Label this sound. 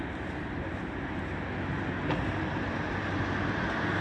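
traffic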